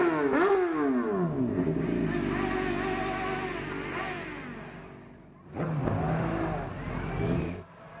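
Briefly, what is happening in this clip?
Motorcycle engines revving and accelerating as several bikes ride past.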